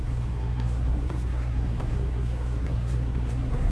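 Stylus scratching across a Wacom graphics tablet in short, irregular drawing strokes, faint over a steady low hum.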